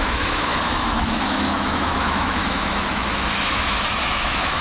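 Steady road traffic noise from passing vehicles, with a low engine hum under it.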